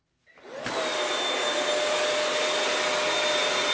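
Klim Aspect 16 avalanche airbag's Alpride E2 electric fan inflating the airbag during a test deployment. The blower starts about half a second in, comes up to speed within a fraction of a second, then runs with a steady whine.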